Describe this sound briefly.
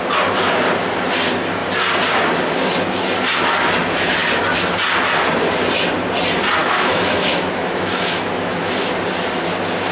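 Surform 'cheese grater' file rasping body filler off a car's front wing in repeated hand strokes.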